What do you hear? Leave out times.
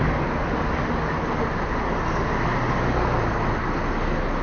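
Street traffic: cars driving past on a city street, a steady tyre-and-engine rush that builds up.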